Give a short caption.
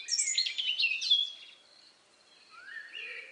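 Several forest birds singing, with overlapping whistled phrases, chirps and rapid trills.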